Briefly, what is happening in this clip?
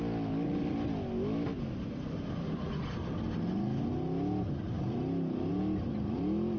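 Formula Offroad 4x4 competition car's engine heard from inside the cockpit, revving hard and falling back again and again as the car climbs the hill-climb track.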